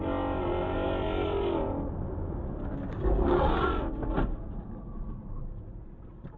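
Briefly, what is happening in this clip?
A car engine revs hard with a wavering pitch as a car speeds along the highway.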